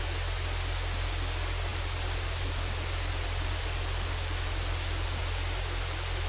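Loud, steady static hiss over a constant low electrical hum, with nothing else standing out: noise on a livecam's audio feed.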